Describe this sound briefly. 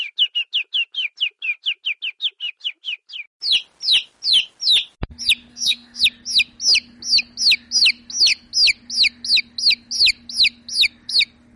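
Domestic chicks peeping.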